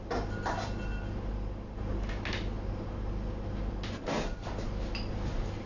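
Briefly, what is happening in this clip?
Kitchen clatter.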